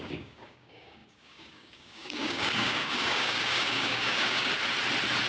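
Clear plastic protective bag crinkling and rustling as it is pulled off a large flat-screen TV, starting about two seconds in.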